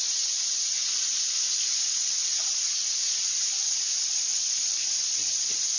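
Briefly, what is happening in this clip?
Hilsa fish steaks frying in hot mustard oil in a steel pan: a steady, loud, high sizzle, with a few sharp clicks.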